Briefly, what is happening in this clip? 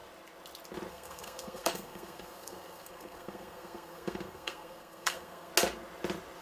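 A pot of water boiling with noodles in it, a steady bubbling hiss.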